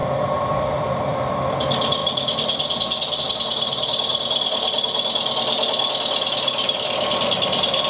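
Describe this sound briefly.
Turret milling machine running, its cutter taking a flat on a brass hex held in the vise.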